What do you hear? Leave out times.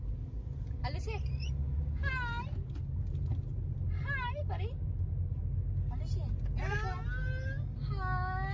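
Steady low road and engine rumble inside a moving car's cabin, with short, high-pitched voice sounds from a young child breaking in now and then.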